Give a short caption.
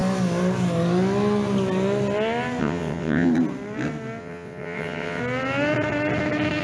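Motorcycle engine revving hard, its pitch swooping up and down.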